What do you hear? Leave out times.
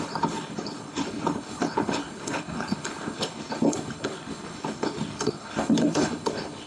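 Scattered clicks, taps and knocks of hand work on a plastic thermal overload relay: multimeter probe leads and a screwdriver handled against the relay and a wooden bench.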